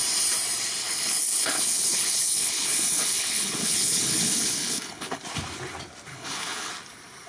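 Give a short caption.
Oxy-propane torch with a six-flame head hissing steadily while brazing a steel plate.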